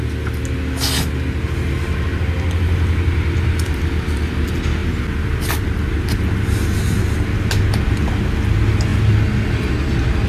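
Steady low background rumble with a faint hum, of unclear source, over a few short clicks and soft scrapes as a spoon scoops cream cake and it is eaten.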